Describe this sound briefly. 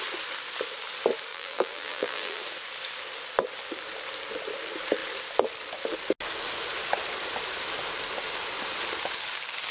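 Red spice paste frying in oil in a steel wok: a steady sizzle with scattered sharp pops and crackles.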